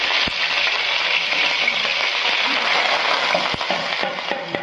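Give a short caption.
Chopped vegetables sizzling and crackling in hot oil in a wok while being stirred.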